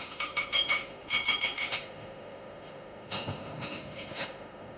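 Wire whisk clinking against a stainless steel saucepan of thickened strawberry sauce: a quick run of ringing metallic strikes over the first two seconds. About three and a half seconds in comes a second, shorter cluster of clinks as the pan is handled on the glass stovetop.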